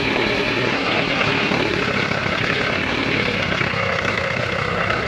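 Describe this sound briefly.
Farm tractor's diesel engine running at light throttle while the mired tractor is winched out of the mud, just enough gas for its rear wheels to turn.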